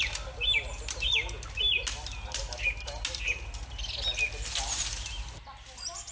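Machete blade knocking and chopping against a bamboo pole as its side shoots are trimmed off, sharp irregular strikes that stop near the end. A bird repeats a short high chirp over the first half.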